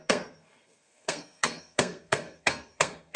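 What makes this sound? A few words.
hammer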